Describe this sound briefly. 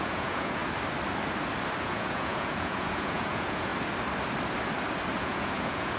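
Fast-flowing river rapids over rocks: a steady, even rush of water.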